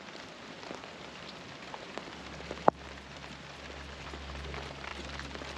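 Steady rain falling on a surface, with many small scattered drop ticks and one sharp louder tap just before the halfway mark. A low rumble sets in partway through.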